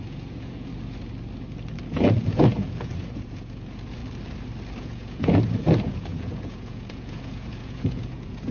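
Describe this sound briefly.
Rain pattering steadily on a car's windshield and roof, heard from inside the cabin.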